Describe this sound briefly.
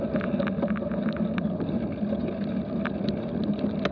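Cyclocross bike ridden fast over grass and gravel: a steady rumble of tyres and wind, with scattered sharp clicks and rattles from the bumpy ground.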